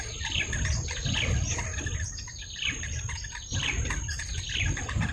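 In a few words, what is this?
bird chicks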